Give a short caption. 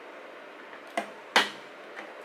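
Plastic snap clips of a WD Black D10 external hard drive enclosure clicking as a small screwdriver pries along the case seam.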